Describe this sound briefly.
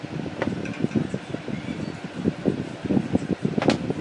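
Frequent light knocks, taps and rustles of plastic pipe pieces and lens parts being handled on a table, over a steady fan-like hum.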